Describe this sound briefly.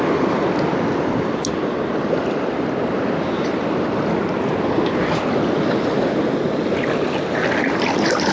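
Shallow ocean surf washing and lapping close around the microphone, with wind on the microphone.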